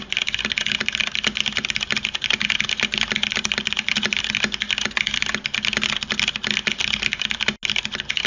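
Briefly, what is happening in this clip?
Mechanical keyboard in an SBL Type DN case, with stock unlubricated Cherry MX Brown switches on a UHMWPE plate and PBT keycaps, typed on quickly and continuously.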